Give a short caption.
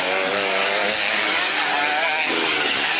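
Racing underbone (bebek) motorcycles on a dirt track, their engines revving hard, the notes rising and falling repeatedly as the riders accelerate and change gear, several bikes overlapping.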